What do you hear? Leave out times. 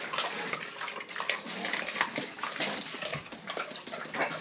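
Dogs eating raw chicken from stainless steel bowls.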